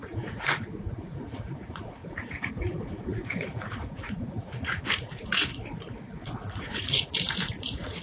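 Hands pulling apart a soft mini durian wrapped in paper tissue: quiet, scattered soft tearing of the flesh and rustling of the paper, with the two sharpest sounds just under a second and about half a second in.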